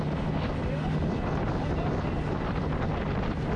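Small fishing boat running at speed: a steady engine drone with wind buffeting the microphone and water rushing past the hull.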